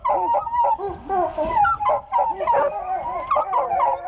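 A pack of deer hounds baying and yelping together, many voices overlapping without a pause, as they work a deer's scent along the brush.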